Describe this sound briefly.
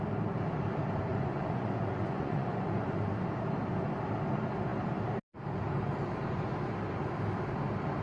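Steady rumbling vehicle noise, broken by three brief dropouts.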